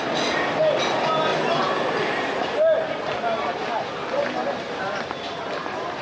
Mostar, Bosnia and Herzegovina - Stari Most
August 2004. Recorded on a compact cassette and a big tape recorder.
During the Bosnia civil war, the Ottoman bridge called Stari Most was destroyed. It was rebuilt and finished in july 2004. I went back to Bosnia and especially to Mostar. There's a old tradition : people are jumping in the river Drina, to proof they would be a good husband. It's a 29 meters high jump. It's very impressive.
Here is an old recording of a guy jumping into the river Drina. It's an old recall of Bosnia.